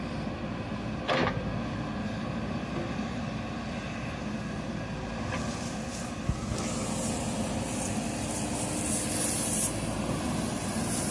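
JCB 3DX backhoe loader's diesel engine running steadily while its hydraulics work the backhoe arm and bucket through soil. A single sharp knock about one and a half seconds in, a smaller one near the middle, and a hiss building in the second half.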